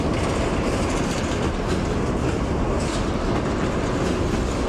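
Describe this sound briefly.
Freight train of hopper wagons rolling past at steady speed: a continuous rumble of steel wheels on the rails, with clicks as the wheels cross the rail joints.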